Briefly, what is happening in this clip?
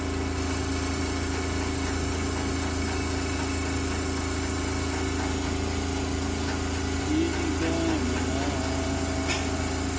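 Steady drone of an idling engine.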